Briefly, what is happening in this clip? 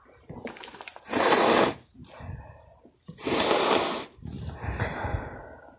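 A person sniffing hard through the nose, close to the microphone, at a handful of crushed mothballs.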